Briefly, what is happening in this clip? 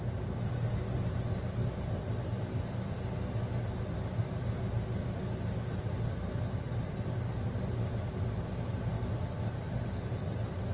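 Steady low rumble with a faint hiss, unchanging throughout: kitchen background noise around a covered pot simmering on a gas stove.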